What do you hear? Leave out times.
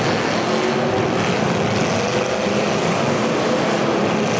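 Demolition derby cars' engines, straight out of open exhaust stacks, running and revving together in a loud, continuous din whose pitch rises and falls as the drivers throttle up. Occasional knocks of the cars ramming one another show through.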